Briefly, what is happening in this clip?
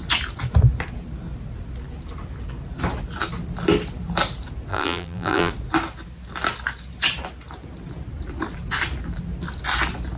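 A person chewing and biting food.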